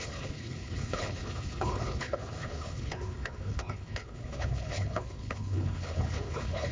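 Metal spatula stirring and scraping spice paste in an aluminium pot, with repeated clinks and short metallic rings against the pot wall over the sizzle of the paste frying on a gas burner.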